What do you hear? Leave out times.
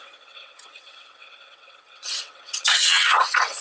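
Pages of a photobook being turned by hand.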